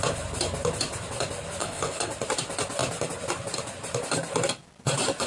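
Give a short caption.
Wire balloon whisk beating a thin batter in a stainless steel bowl.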